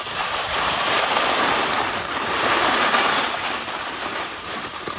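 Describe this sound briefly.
Wind buffeting the phone's microphone: a steady rushing noise that swells and eases.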